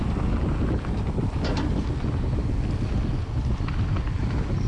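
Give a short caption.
Wind buffeting a camera microphone on a moving rider: a loud, continuous rumble with no breaks.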